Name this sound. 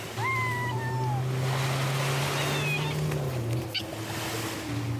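waves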